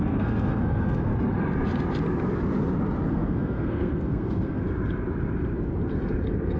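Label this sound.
aircraft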